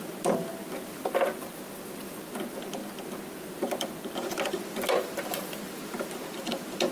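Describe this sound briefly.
Ribbon cable connectors being pressed into the sockets of an LED display's hub card.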